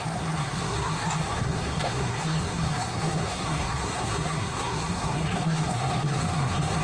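Bathroom tap running steadily into the sink, with a low hum underneath.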